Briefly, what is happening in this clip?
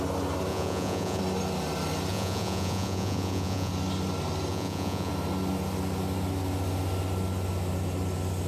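Ride-on mower's engine running steadily while mowing, a low even hum with a slight swell as the mower comes nearer.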